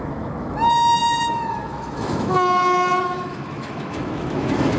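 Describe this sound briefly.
WAP-5 electric locomotive horn sounding in a shrill, cuckoo-like pattern: one short high note.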